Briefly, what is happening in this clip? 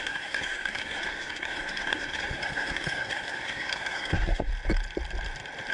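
Underwater sound picked up by a camera in a waterproof housing drifting in the current.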